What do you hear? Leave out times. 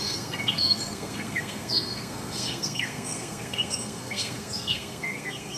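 Several songbirds chirping and whistling in short, overlapping calls, over a steady low background rumble.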